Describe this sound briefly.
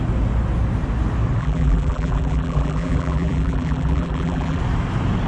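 Steady road traffic noise from cars on a wide city boulevard, a low rumble heard from the sidewalk.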